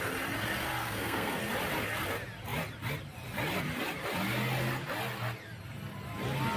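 Monster truck engines revving hard, the loud engine noise surging and dipping twice.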